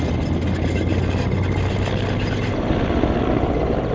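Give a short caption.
Armoured military vehicle engines running steadily with a rushing, noisy rumble.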